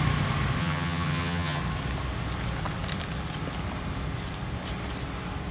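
Scattered light clicks and patter from dogs moving about on paving tiles, heard over a low steady rumble.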